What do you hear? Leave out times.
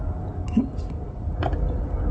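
A handful of light, separate clicks and taps of tweezers and tools against a circuit board while a tiny surface-mount resistor is held and soldered.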